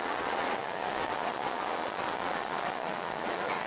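Audience applause: dense, steady clapping from a large crowd.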